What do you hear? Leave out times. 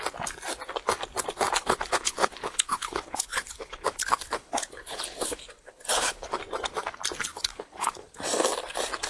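A person chewing and biting saucy fried eggs close to a clip-on microphone: a dense, continuous run of wet mouth clicks and chewing sounds.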